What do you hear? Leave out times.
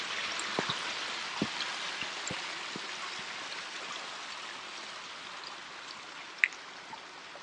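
A brook running over rocks, a steady rush of water.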